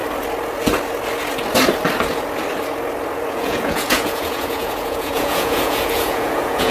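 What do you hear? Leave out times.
A steady hum.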